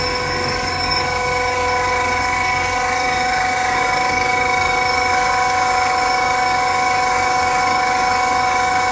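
Roll forming machine for shutter-door slide rails running: a steady, unchanging whine from its drive over an even mechanical hum.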